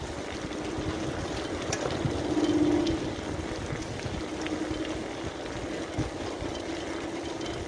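Wind rushing over the microphone and the rumble of bicycle tyres rolling over a block-paved path, with a steady hum that swells briefly about three seconds in and a few light ticks and rattles.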